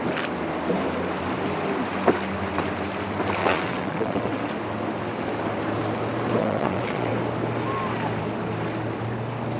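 Yamaha outboard motor running under way at speed, a steady low drone over the wash of waves and wind. A sharp knock comes about two seconds in and another about three and a half seconds in.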